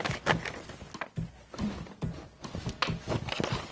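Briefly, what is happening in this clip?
Paper rustling and crinkling as a rolled sheet is pulled from a tube and unrolled by hand: a run of irregular crackles.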